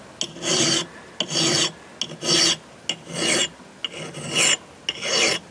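A flat hand file rasping across the steel bevel of a double-bit axe head in about seven even push strokes, a little under one a second, with a short tick between strokes. The file is taking metal off to thin the axe's grind.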